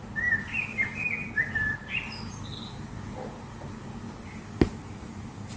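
A bird chirping a quick series of short notes in the first two seconds, over a low steady background rumble. A single sharp click about five seconds in.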